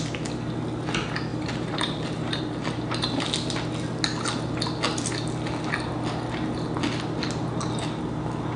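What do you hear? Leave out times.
Close-up eating sounds of a person biting into and chewing sauced chicken wings: scattered crisp clicks and crunches over steady chewing.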